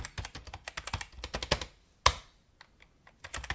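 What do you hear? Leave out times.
Computer keyboard typing: fast runs of key clicks broken by short pauses, with a few sharper, louder key strikes.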